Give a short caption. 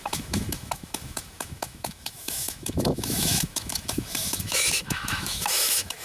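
Wooden pestle pounding red chilies in a wooden mortar.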